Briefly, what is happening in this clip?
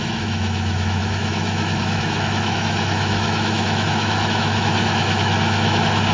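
John Deere 6210R tractor's six-cylinder diesel running under load while pulling a Pöttinger Terradisc 4000 disc harrow through tilled soil. The sound grows steadily louder as the tractor approaches.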